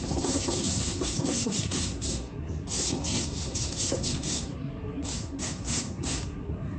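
Small servo motors of an Arduino laser turret whirring in many short, irregular bursts as a joystick steers the laser, falling still about six and a half seconds in.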